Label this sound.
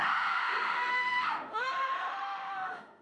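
screaming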